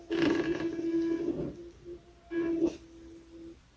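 Energized NEMA 14 stepper motor on an A4988 driver giving a faint steady hum of one pitch that breaks off briefly a few times and stops just before the end. Handling noise and a sharp click come around the three-second mark as the motor is picked up.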